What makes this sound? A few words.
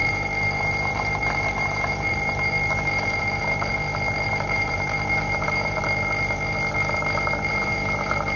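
espresso machine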